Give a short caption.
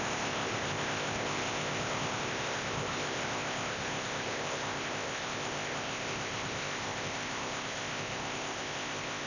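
Continuous rush of wind over an onboard camera on a Formula One air racer in flight, with the steady low drone of its Continental O-200 engine underneath. The sound stays even, with no change in pitch or level.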